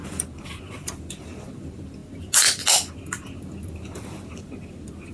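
A person chewing a cheeseburger with closed mouth, with small scattered mouth clicks. About two seconds in come two sharp, loud snaps about a third of a second apart, the loudest sounds here.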